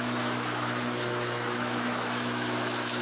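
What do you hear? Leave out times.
Walk-behind lawn mower running steadily while cutting grass.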